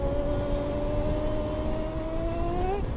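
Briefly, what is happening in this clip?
Inline-four motorcycle engine pulling hard through the gears.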